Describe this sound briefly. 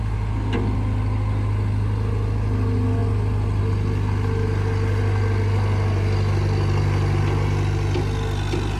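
Bobcat 843 skid steer's diesel engine running under throttle, its note rising and easing as the machine drives and works its lift arms.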